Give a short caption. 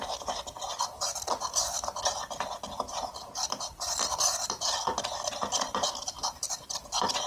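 Metal teaspoon stirring clear glue and borax solution in a bowl to make slime, scraping steadily around the inside of the bowl, with several sharp clinks of the spoon against the bowl.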